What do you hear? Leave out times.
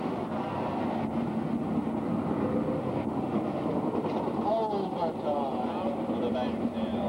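A pickup truck's engine revving hard and accelerating, its pitch climbing and dropping several times through the run.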